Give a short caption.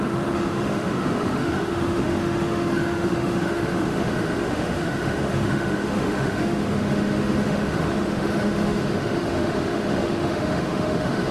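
Mobile boat hoist (travel lift) driving with its engine running at a steady note, while its warning beeper sounds in regular short beeps.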